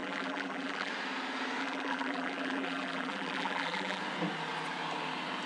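Eufy RoboVac 30C robot vacuum running steadily, its suction fan and brushes giving an even whirring hum with no rattle now that the loose circuit board has been tightened down. There is a light knock about four and a half seconds in.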